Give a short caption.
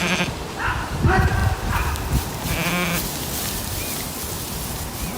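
Zwartbles lambs bleating.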